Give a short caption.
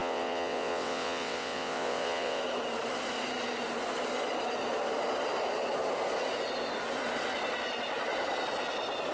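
Amtrak Auto Train passing at speed.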